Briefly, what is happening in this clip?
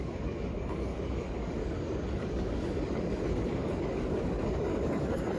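R62A New York City Subway train running in on elevated track.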